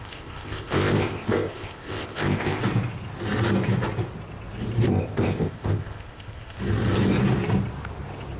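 Cleaver cutting on a wooden chopping board: a series of irregular knocks and short scraping cuts spaced a second or two apart.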